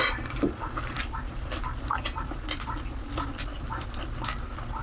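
Soft chewing with scattered faint mouth clicks and smacks from a person eating, over a low steady background hum.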